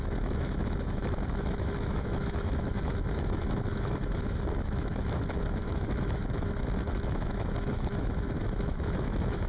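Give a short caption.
Sea-Doo RXT personal watercraft running flat out: a loud, steady engine drone that never changes pitch, mixed with the rush of its jet wake.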